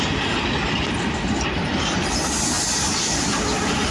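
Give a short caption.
Freight train hauled by an ET22 electric locomotive rolling past, its wagons' wheels running steadily on the rails.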